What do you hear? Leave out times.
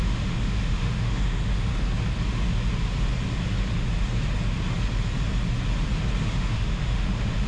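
Steady rush and low rumble of airflow around a glider's cockpit on the landing approach, unchanging in level.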